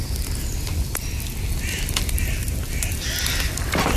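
Wood fire crackling in a round-mouthed metal firebox, with many sharp pops over a steady low rumble; the wood is not fully dry after rain. A few short rasping noises come near the middle and just before the end.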